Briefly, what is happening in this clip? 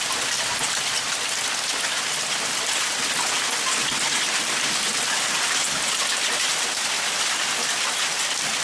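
Steady rain falling.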